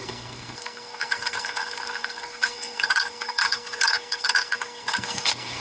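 Irregular sharp clicks and taps of the plastic condensate pump's housing and fittings being handled and fitted together during reassembly, some with a brief ringing tone.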